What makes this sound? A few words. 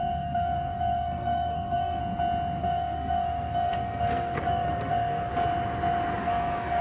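level crossing bell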